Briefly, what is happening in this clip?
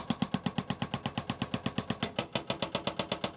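SkanCraft SCB24 hydraulic breaker on an excavator hammering concrete: loud, rapid, evenly spaced blows.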